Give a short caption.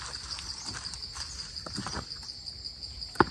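Insects chirring steadily in one high tone.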